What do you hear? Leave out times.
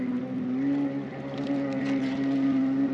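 Boat motor running steadily with a strong humming tone.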